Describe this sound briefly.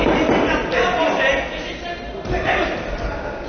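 Coaches and spectators shouting during an amateur boxing bout, with several sharp thuds of boxing gloves landing.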